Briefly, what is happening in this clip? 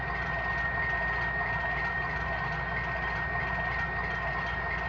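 Model diesel locomotive running steadily.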